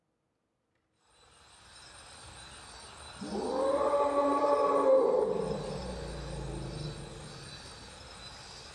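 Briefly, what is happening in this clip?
Amplified electric komungo.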